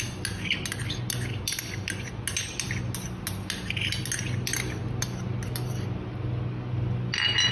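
Metal spoon scraping and tapping against the inside of a small ceramic cup, a quick run of light clicks about three a second, then a louder ringing clink near the end.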